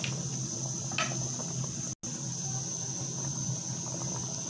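Kofta curry bubbling at a simmer in a steel pot of tomato and yogurt gravy, with a steady high-pitched tone behind it. A brief click comes about a second in.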